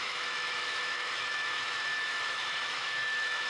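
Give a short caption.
Model diesel locomotive running on a layout: the steady engine sound of an MTH ES44AC GEVO model together with its wheels rolling on the track, with a steady high tone over the rumble.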